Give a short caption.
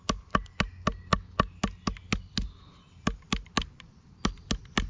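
A wooden stick beating a fresh nettle stalk against a tree stump.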